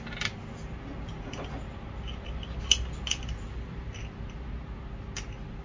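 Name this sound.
spoon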